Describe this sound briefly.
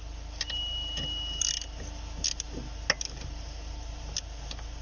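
Light clicks and rattles of plastic and metal parts and wiring being handled and fitted under a car's dashboard.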